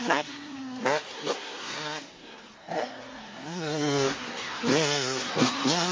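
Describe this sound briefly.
KTM two-stroke dirt bike engine revving hard, its pitch climbing in repeated sweeps and dropping sharply at each gear change or throttle chop.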